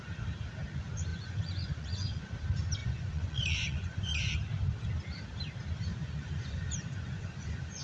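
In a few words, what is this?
bird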